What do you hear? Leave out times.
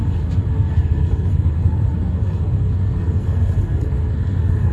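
Steady low rumble of road and engine noise inside a vehicle's cabin while it cruises at highway speed.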